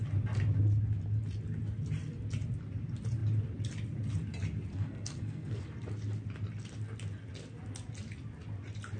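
Close-up eating sounds: crisp fuchka shells filled with yogurt being bitten and chewed, with many short crunches and wet squelches. Under them runs a steady low hum.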